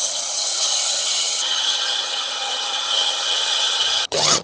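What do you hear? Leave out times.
DeWalt cordless circular saw running steadily while ripping a vented OSB soffit panel.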